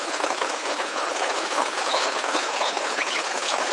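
Steady rain falling, an even hiss with scattered drop ticks, and a single sharp click just before the end.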